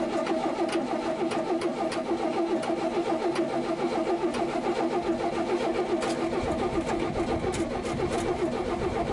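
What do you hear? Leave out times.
1968 Bombardier tracked snow plow's engine starting in the cold and running.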